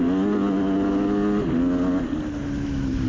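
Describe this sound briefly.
Off-road dirt bike engine heard from on the bike, revving up and falling back again and again as the rider works the throttle over a rough trail, with clattering from the bike over the bumps.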